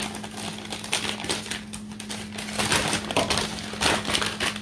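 Paper wrapping on a bar of soap crinkling and rustling as it is handled, in quick irregular crackles, with a steady low hum underneath.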